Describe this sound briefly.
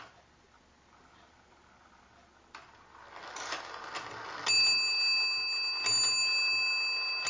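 Vintage kitchen clock striking twelve on its bell as the minute hand is brought round to the hour.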